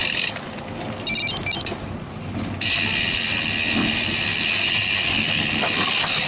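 Road bike's rear freehub buzzing steadily while coasting, over a low rumble of tyres and wind. The buzz cuts out about half a second in and starts again about two and a half seconds in, with a brief high two-part chirp in the gap.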